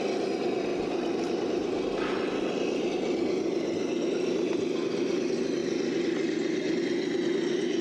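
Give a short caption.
Electric motor and gear drivetrain of a 1/10-scale Axial SCX10 II Jeep Cherokee RC crawler whirring steadily as it crawls through water and up a dirt mound, growing slightly louder.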